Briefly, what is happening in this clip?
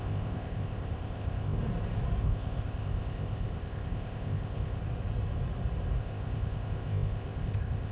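Car cabin noise while driving in city traffic: a steady low rumble of engine and tyres.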